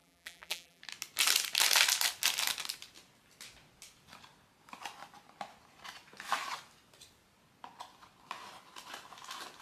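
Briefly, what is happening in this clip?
Pop Mart blind-box packaging being unwrapped by hand: plastic wrapping crinkling and crumpling in irregular bursts with short pauses.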